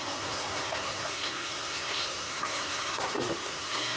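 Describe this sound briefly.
Pieces of fruit being poured out by the handful, pattering and rattling onto banana leaves and a tray in a few short bursts.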